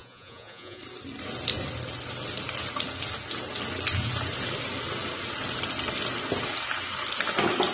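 Semolina-coated potato cutlets deep-frying in hot oil, a steady sizzle with scattered crackles. The sizzle gets louder about a second in as more cutlets go into the oil.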